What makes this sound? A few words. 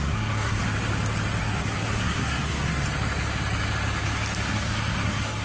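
car engine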